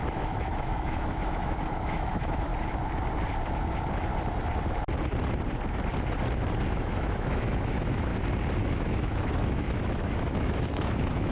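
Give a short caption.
Heavy wind rush over the microphone of a Royal Enfield Himalayan motorcycle under way, with the bike's engine and road noise underneath.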